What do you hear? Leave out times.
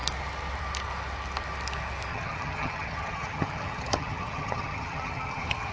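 A BAe 146-200 jet airliner idling on the stand: a steady low rumble with a faint, even high whine. A few sharp ticks sound over it.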